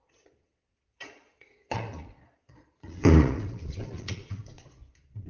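A few handling knocks: a click, a knock about one and a half seconds in, then a loud sudden thump about three seconds in that dies away over a second or so.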